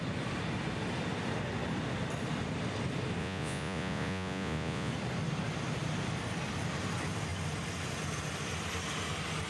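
The last double-stack intermodal well cars of a freight train rolling past, with a steady rumble and rush of steel wheels on rail.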